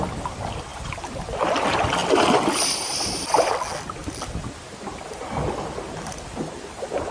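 Water lapping and slapping against the hull of a small boat drifting at sea, with a few sharper splashes about two and a half seconds in. A brief high whine comes about three seconds in.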